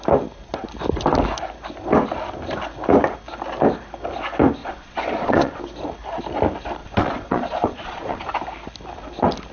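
A series of dull thumps on a wooden floor, roughly one a second.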